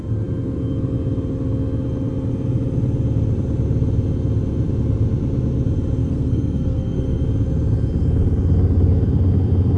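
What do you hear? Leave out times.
Dark ambient drone soundtrack.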